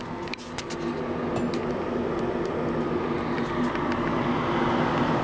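Ceiling-mounted bathroom exhaust fan with a built-in light, running with a steady hum and whir. It grows louder about half a second in, as it is heard from right up at the grille, with a few faint clicks.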